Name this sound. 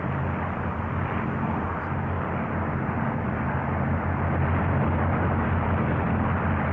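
airplane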